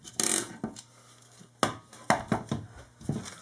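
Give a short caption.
Paladin Tools CrimpALL crimping tool clamping down on an RJ45 connector on CAT5e cable: a series of short plastic and metal clicks and knocks.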